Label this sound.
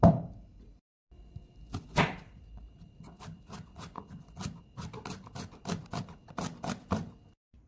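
cutting board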